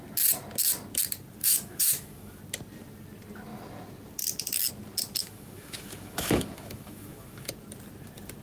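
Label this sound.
ratchet wrench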